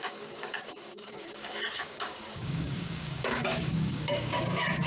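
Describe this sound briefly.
Steel spatula scraping and tapping on a non-stick pan as pearl millet rotis are turned and pressed, with oil sizzling under them.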